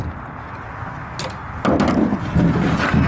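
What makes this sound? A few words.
turtle carcass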